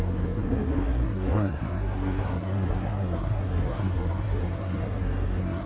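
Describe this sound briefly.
Kawasaki SX-R 1500 stand-up jet ski's four-stroke inline-four engine running steadily at low, no-wake speed.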